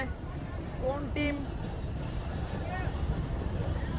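Short phrases of a man's commentary in Bengali over a steady low rumble of outdoor background noise.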